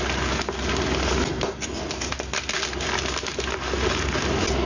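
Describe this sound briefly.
Blocks of reformed gym chalk, dyed and plain, crushed and crumbled by hand into powder: a continuous, dense crunching and crackling.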